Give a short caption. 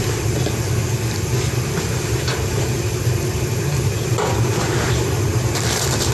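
Leather Caterpillar work boots being handled: two brief stretches of leather and laces rustling, and a couple of sharp single taps, over a steady low hum.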